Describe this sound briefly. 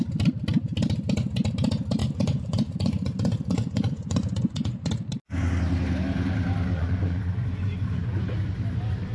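Vehicle engine idling.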